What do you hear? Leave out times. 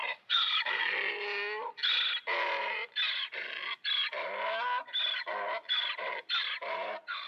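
Asian wild ass braying: a long run of pitched calls, the first few long.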